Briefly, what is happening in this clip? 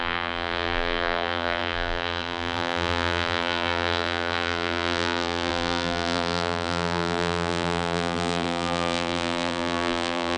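Delta Boeing 757-200's twin Pratt & Whitney PW2037 turbofans on final approach for landing: a steady loud jet rumble.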